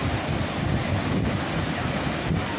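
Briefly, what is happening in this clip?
Large waterfall pouring into a rocky pool: a steady, loud rush of water.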